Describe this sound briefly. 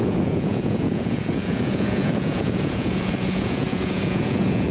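BMW S1000R's inline-four engine heard from onboard at high revs, its pitch climbing several times as the bike accelerates out of corners, over a steady rush of wind noise.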